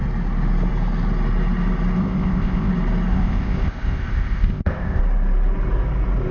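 Small outboard motor running steadily, driving a small aluminium boat. The sound breaks off for an instant about five seconds in and then carries on.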